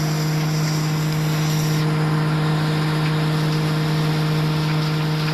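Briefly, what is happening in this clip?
Vermeer CPX 9000 bale processor, driven off a John Deere 6125R tractor's PTO, grinding a cornstalk bale and blowing the chopped stalks out.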